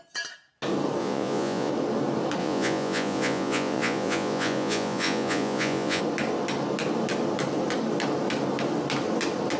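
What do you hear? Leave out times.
Hammer blows on a red-hot 16 gauge steel disc, dishing it into an eye bolt clamped in a vise.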